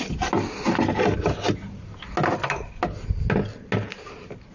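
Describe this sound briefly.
A rubber radiator hose being worked on its pipe while a spring hose clamp is fitted.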